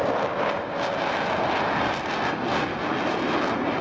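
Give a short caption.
Avro Vulcan XH558 jet bomber flying low overhead, its four Rolls-Royce Olympus turbojets making loud, steady jet noise.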